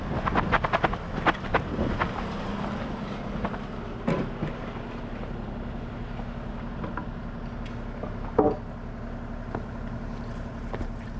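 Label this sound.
power wheelbarrow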